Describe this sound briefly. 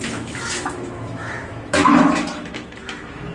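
Toilet brush scrubbing a wet ceramic toilet bowl, water sloshing and splashing in it.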